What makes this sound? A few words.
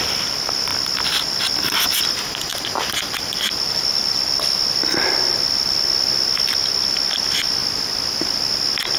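insect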